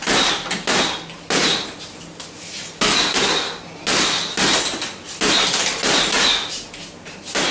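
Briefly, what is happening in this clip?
Boxing gloves punching a hanging heavy bag: sharp thuds in quick combinations of two to four punches, with short pauses between.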